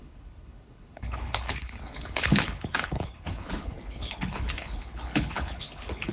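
Footsteps crunching and scuffing over debris on the floor: an irregular run of clicks and crackles with a low rumble under them. They start about half a second in, after a near-quiet moment.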